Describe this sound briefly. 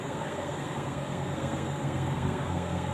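Steady mechanical drone of background machinery with a faint high whine on top.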